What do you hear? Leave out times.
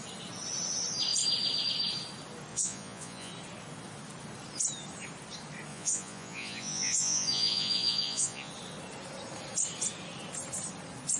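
Bird chirps.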